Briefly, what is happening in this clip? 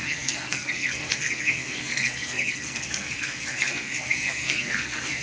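A large flock of broiler chickens calling all at once, a dense, steady chorus of short cheeps and clucks.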